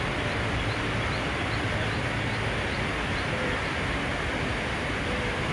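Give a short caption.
Steady heavy rain, an even hiss without change.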